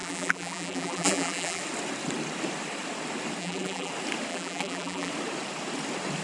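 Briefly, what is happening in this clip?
Fast, rain-swollen creek rushing steadily over its bed.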